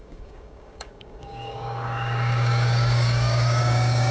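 A click about a second in, then a Central Machinery mini mill's spindle motor starts and spins up with a rising whine before settling into a steady hum. It is running on a belt-pulley drive with its transmission gears removed, which makes it run quietly.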